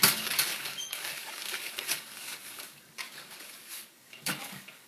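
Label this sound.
raffle drum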